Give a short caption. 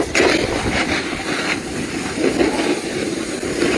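Continuous rushing scrape of riding down a groomed snow slope, with wind buffeting the microphone. It rises and falls in surges.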